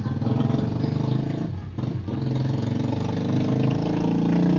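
An engine idling steadily, with an even, rapid pulse, fading briefly about two seconds in.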